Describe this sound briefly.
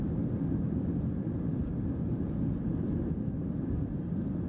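Airliner cabin noise during the takeoff roll: a loud, steady low rumble from the engines at takeoff power and the aircraft rolling down the runway, heard from inside the cabin.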